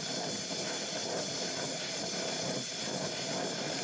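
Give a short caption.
Oxy-acetylene welding torch flame hissing steadily while it heats the weld pool on a steel tube.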